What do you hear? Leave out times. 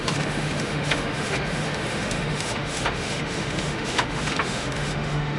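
Hand tools and steel parts clinking: sharp, irregular metal clicks and taps as wrenches, sockets and bolts knock against a bulldozer's steel sprocket segments, over a steady low background hum.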